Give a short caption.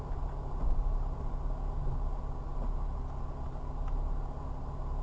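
Porsche Cayman R's flat-six engine idling steadily, heard from inside the cabin as a low, even rumble.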